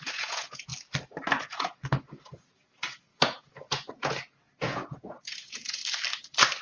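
Hands opening a box of Upper Deck SPx hockey cards and tearing into a card pack: the plastic wrappers crinkle and tear in short, irregular crackles that die away near the end.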